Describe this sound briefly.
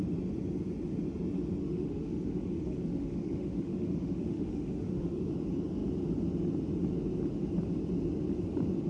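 Steady roar inside the cabin of a Boeing 757-200 climbing after takeoff, heard from a seat near the rear: engine noise and rushing air, loud and even, with a faint steady whine above it.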